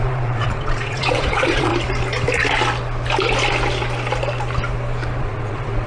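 A sponge dunked into a bucket of water and wrung out, with a few short splashes and drips of water falling back into the bucket, over a steady low hum. The sponge is being wetted to dampen concrete tile before setting.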